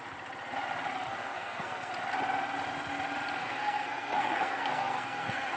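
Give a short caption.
A steady motor drone, like a distant engine.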